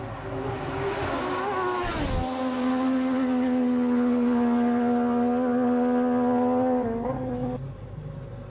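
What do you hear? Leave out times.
Three racing motorcycles pass at flat-out speed.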